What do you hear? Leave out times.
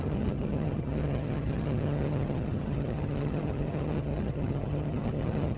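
Triumph Speed Triple's 1050 cc three-cylinder engine running at a steady cruise, heard from the rider's seat under heavy wind and road noise. Its engine note holds nearly constant, drifting only slightly in pitch.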